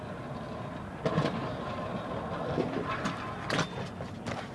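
Stunt scooter rolling on a hard surface, its wheels giving a steady rolling noise with a faint hum, broken by several sharp clacks as the scooter strikes the ground.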